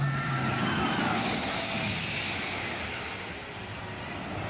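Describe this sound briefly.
Steel roller coaster running on its track.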